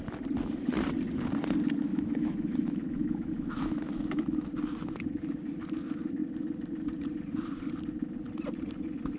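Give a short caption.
A boat motor running with a steady low drone, with scattered light clicks and knocks on top.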